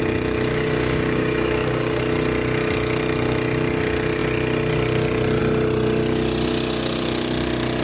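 Small boat's engine running steadily under way, a continuous even drone with a fixed pitch.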